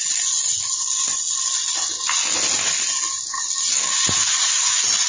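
A whole tomato frying in a little ghee in a nonstick pan, with a steady sizzle. A steel spoon turning it clicks against the pan a couple of times.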